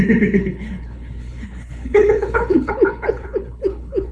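A person laughing: a run of short 'ha' pulses, about four a second, falling in pitch, beginning about two seconds in after a brief voiced sound at the start.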